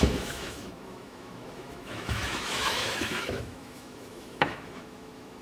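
A gold-coloured metal trim strip slid and rubbed along a groove in a veneered wooden panel, giving two spells of scraping. There is a light knock near the start and a sharp click about four and a half seconds in.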